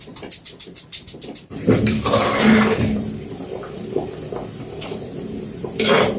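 A stone pestle tapping rapidly in a stone mortar, pounding chili paste. About one and a half seconds in, this gives way to a pot of broth simmering, while a metal spoon scrapes paste out of the stone mortar, with louder scrapes near the start of that part and again near the end.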